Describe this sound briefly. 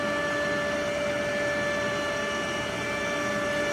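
Holztek PRO-R4F four-head CNC nesting router running while it machines a wood panel: a steady whine of several tones over an even noise of cutting and dust extraction.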